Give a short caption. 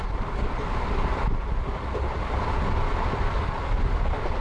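Train running along the line, heard from an open coach window: a steady rumble of wheels on rail, with wind buffeting the microphone.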